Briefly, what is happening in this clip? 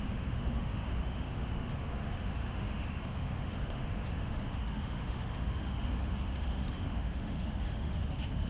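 Wind buffeting the microphone.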